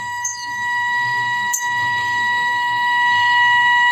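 Steady test tone from the Philips 206A radio's speaker, the signal generator's test signal passing through the IF stage. It grows gradually louder as the IF transformer slug is turned toward peak alignment. One sharp click comes a little before halfway.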